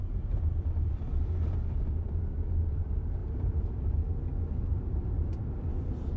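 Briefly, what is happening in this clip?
Road and tyre noise inside the cabin of a Waymo Jaguar I-Pace electric SUV pulling away and driving at city speed.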